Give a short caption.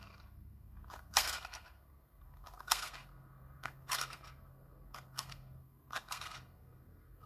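Small plastic toy slot-machine gumball dispenser being worked over and over.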